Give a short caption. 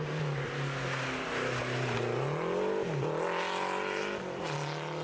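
Historic rally car engines revving hard and dropping back through quick gear changes as they take a tight hairpin on tarmac, the pitch rising and falling again and again, with some tyre squeal.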